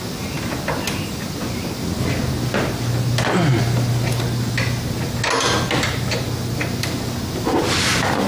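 Scattered metal clicks and clanks of a ratchet and socket on an idler pulley nut being loosened, with a sharp clank about five seconds in and a quick run of ratchet clicking near the end.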